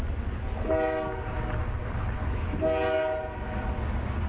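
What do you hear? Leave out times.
Diesel freight locomotive's air horn sounding five blasts over the low rumble of the approaching train.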